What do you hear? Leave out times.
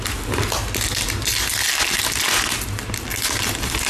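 Foil trading card pack wrappers crinkling and cards rustling as packs are opened and handled, in several irregular bursts with short pauses between them.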